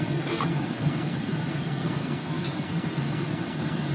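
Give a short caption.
Steady low mechanical hum with a handful of short, sharp clicks scattered through it: a spatula knocking against a steel wok as a thick simmering sauce is stirred.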